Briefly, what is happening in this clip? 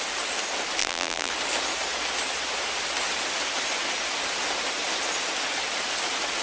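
Steady rain falling on a conifer's foliage and a grass lawn: an even hiss with a fine patter of individual drops.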